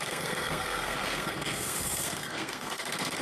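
Small model steam engine kit running on air from a hand balloon pump instead of steam, its piston and flywheel clattering in a rapid, even rhythm, with a burst of air hiss about one and a half seconds in. The engine is turning freely after being lubricated.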